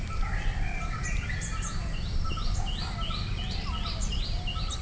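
Outdoor ambience: a steady high-pitched insect drone, and a bird repeating short falling chirps about twice a second from about one and a half seconds in, over a low background rumble.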